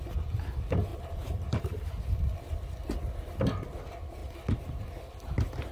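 A series of sharp thuds, roughly one a second at uneven spacing, over a steady low rumble.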